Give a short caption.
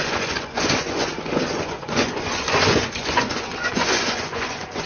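Loose plastic Lego bricks clattering and clicking as hands rummage through a bag full of them: a dense, irregular stream of small sharp clicks.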